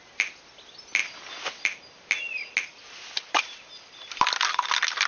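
Sharp snaps, one about every half second, then from about four seconds in a dense crinkling rustle, like a plastic protective coverall being moved and handled.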